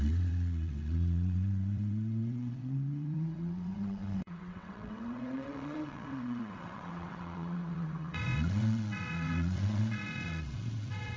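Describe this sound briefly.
BMW E30's engine revving up and down again and again.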